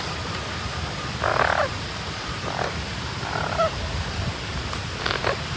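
Parakeets giving four short, rough calls about a second apart, over a low rumble.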